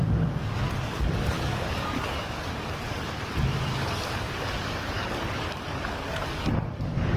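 Wind buffeting the microphone in gusts over rough, choppy river water splashing and churning.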